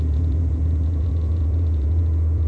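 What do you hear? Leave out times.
Diesel bus engine working hard under load, its pitch rising as it pulls.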